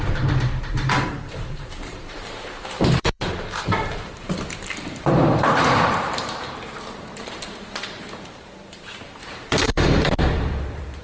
cologne, neusserstr, backyard building, elevator
soundmap nrw: social ambiences/ listen to the people - in & outdoor nearfield recordings